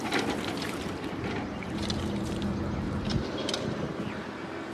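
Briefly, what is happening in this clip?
A steady engine drone with occasional sharp clicks.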